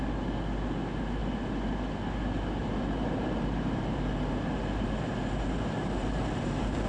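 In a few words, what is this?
diesel train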